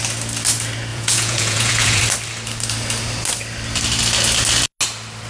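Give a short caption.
Airsoft rifles firing in a woodland skirmish: scattered single shots and short strings of shots.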